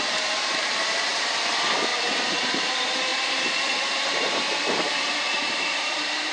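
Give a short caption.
Class 315 electric multiple unit pulling away and accelerating, its traction motors whining in several slowly rising tones.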